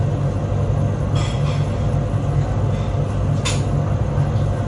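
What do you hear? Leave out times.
Steady low machine hum with no change in pitch or level.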